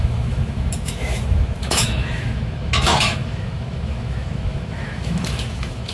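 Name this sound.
ladle and pan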